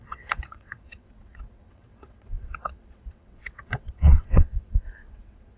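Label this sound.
computer keyboard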